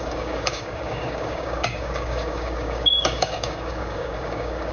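Metal spoon stirring diced carrots and potatoes in a stainless steel stockpot: scattered clinks and scrapes of metal on the pot, several in quick succession about three seconds in, over a steady background hiss.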